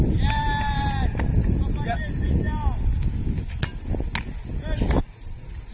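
Outdoor soccer goalkeeper drill: a long shouted call from a player, then shorter calls, over a low rumble of wind on the microphone. Two sharp thuds of a soccer ball come about half a second apart near the middle, and the wind rumble stops suddenly about five seconds in.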